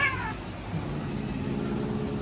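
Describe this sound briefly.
A cat gives a short yowl that rises and falls.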